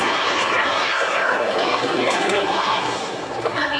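Crowd chatter of visitors, with children's high voices among it, several people talking at once.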